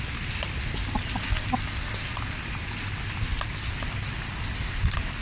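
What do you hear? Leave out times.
Chickens clucking quietly in short bursts.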